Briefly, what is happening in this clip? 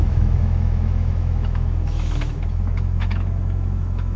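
CAT 304CR mini excavator's diesel engine running steadily under work.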